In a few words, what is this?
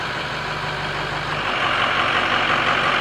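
diesel engine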